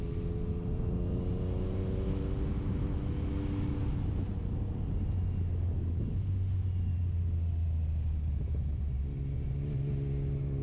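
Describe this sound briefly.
Motorcycle engine heard from the bike itself, its note climbing slowly as it pulls and dropping back lower several times, over a steady low rumble.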